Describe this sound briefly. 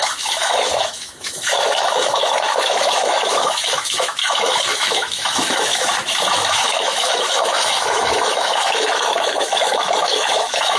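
Running water splashing and spattering unevenly as piglets drink from the stream.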